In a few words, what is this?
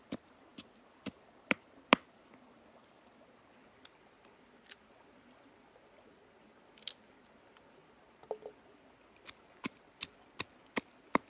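mortar and pestle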